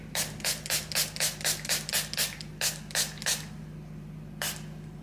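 A person's hands clapping sharply in a quick run, about four or five claps a second for some three seconds, then a pause and one more clap about a second before the end.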